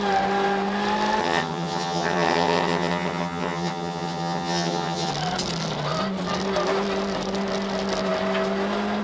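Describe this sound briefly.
Citroën Saxo VTS rally car's four-cylinder engine heard from inside the cockpit, running hard at a fairly steady pitch with short dips.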